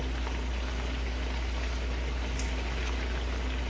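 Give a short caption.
Chicken thighs frying skin side down in hot oil in a cast-iron skillet.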